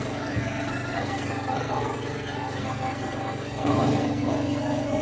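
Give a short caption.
An onboard engine running steadily at a constant speed, a continuous hum with a few faint clicks and knocks over it.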